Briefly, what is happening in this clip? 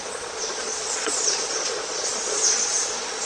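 Outdoor ambience.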